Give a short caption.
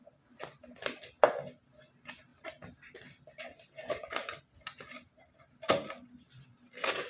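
A thin plastic drink bottle being handled, with irregular sharp clicks, crackles and rustles as a sponge and a mop-string wick are pushed into its cut-off top.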